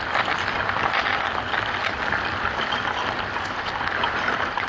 contact mics on ant mound in Estonia